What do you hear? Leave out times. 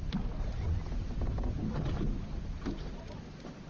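Water lapping and splashing against the hull of a drifting fishing boat, with scattered small clicks.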